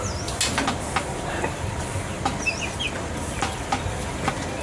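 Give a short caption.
Farmyard chickens calling, with clusters of quick high chirps and many scattered sharp taps.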